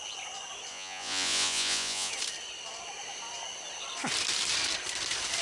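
Newspaper rustling as it is handled, over a steady high hum. A louder sudden sound with a sharply falling pitch comes in about four and a half seconds in.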